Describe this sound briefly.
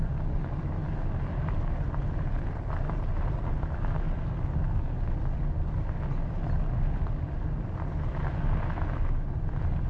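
Wind rushing over the microphone of a bicycle-mounted camera while riding: a steady, loud low rumble with a hiss above it, swelling briefly now and then.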